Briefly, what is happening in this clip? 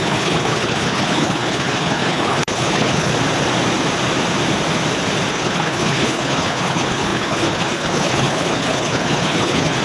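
Steady rush of a mountain torrent cascading through a narrow rock gorge.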